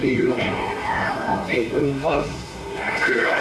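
A high-pitched voice with gliding pitch: a drawn-out note about half a second in, and a louder rising-and-falling call near the end.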